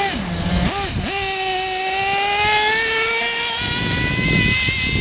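Small radio-controlled car engine buzzing: a couple of quick throttle blips, then held throttle with the note climbing slowly in pitch as the car speeds off across the grass.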